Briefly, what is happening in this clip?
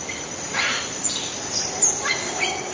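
Tropical rainforest ambience: many birds calling and chirping, including short, quick falling whistles, over a steady high-pitched insect drone.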